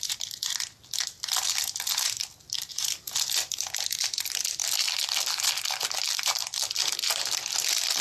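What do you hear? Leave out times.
Plastic lollipop wrappers, a cellophane bag among them, crinkling and rustling as they are pulled off by hand.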